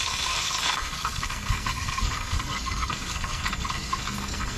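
Whole quail deep-frying in hot oil in an aluminium kadai: steady sizzling hiss with many small crackling pops from the bubbling oil.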